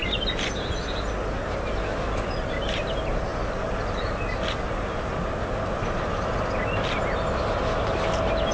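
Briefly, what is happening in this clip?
Birds chirping over the steady low rumble and faint hum of a distant BB 75000 diesel locomotive hauling a container train, slowly growing louder as it approaches.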